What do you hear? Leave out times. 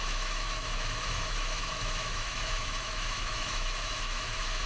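Suzuki Swift's 1.3-litre G13B four-cylinder engine running under way, with heavy wind and road noise.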